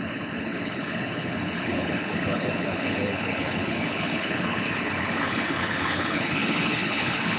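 Handheld gas torch burning with a steady hiss as it heats a copper refrigerant-line joint at a refrigerator compressor for brazing. The sound cuts off abruptly near the end.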